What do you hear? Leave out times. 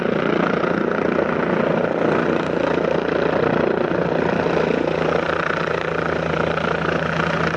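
AgustaWestland AW169 helicopter hovering with a training weight slung on a long line: the rotors and turbine engines run steadily at an even level.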